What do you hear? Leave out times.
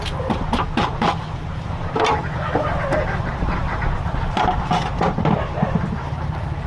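Knocks and clatter of a corrugated sheet being handled and laid as a lid on a galvanized metal feed bin, in several bursts.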